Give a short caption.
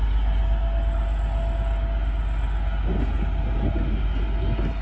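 A twin-section 2M62 diesel freight locomotive with two-stroke diesel engines rumbling as it pulls a freight train past.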